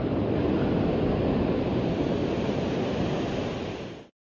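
Ocean surf washing up a sandy beach, a steady rush of breaking and receding waves with wind buffeting the microphone. The sound fades out to a moment of silence near the end, then comes back.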